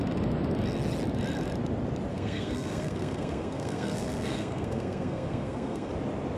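Steady rushing of fast, churning river water, with wind buffeting the microphone.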